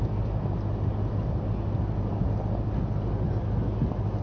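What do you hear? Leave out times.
Steady low rumble of wind on the microphone, with faint hoofbeats of a horse cantering on a sand arena.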